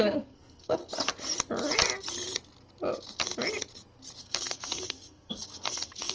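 Hobby servo whirring in short bursts as it drives a laser-cut wooden beak open and shut, with the beak pieces clicking and clacking, about twice a second.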